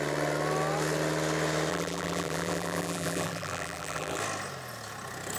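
Tractor engine running as the tractor drives toward and past, growing louder until about three seconds in. Then its pitch drops and it fades as it goes by.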